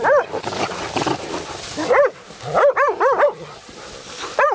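Hunting laika dogs barking in quick bursts of several barks at a time, baying a badger they have brought to bay.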